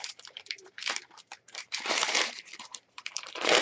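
Gift wrap crinkling and rustling as a small wrapped present is unwrapped by hand: a series of short rustles, with longer ones about two seconds in and just before the end.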